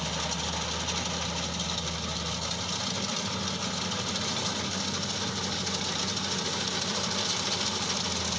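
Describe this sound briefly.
CLAAS Crop Tiger 30 combine harvester running steadily while harvesting paddy.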